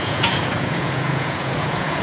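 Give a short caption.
Street ambience: a steady wash of traffic and outdoor noise.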